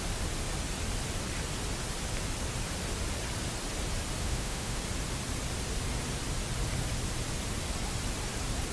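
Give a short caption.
Loud, steady static hiss across all pitches, unchanging throughout, with no distinct events.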